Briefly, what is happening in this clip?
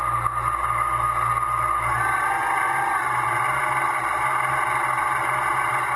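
Motor of a radio-controlled model tugboat running with a steady whine over a low hum.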